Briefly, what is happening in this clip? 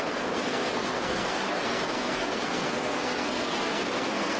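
Rough surf and breaking swells rushing in an inlet, a steady wash of water noise.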